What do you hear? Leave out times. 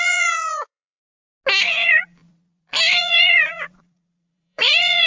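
Domestic cat meowing: about fifteen separate meows with short silences between them, varying in length and pitch.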